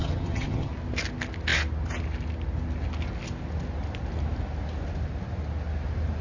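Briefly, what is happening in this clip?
Puppies chewing food.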